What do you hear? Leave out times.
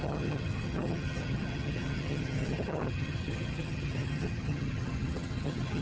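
Freight train cars (covered hoppers and boxcars) rolling past on the rails.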